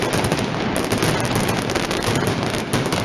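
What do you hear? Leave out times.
Mascletà firecrackers going off in a dense, unbroken barrage of loud bangs and crackling, with no pauses.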